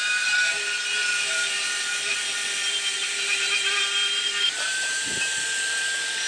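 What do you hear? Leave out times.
Electric angle grinder with an abrasive disc pressed against the hoe's metal blade, grinding the rust off. It runs as a steady, high grinding whine whose pitch wavers slightly with the pressure.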